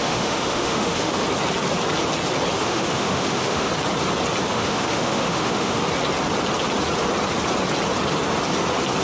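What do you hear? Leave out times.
Steady rain falling, an even hiss with faint individual drop ticks scattered through it.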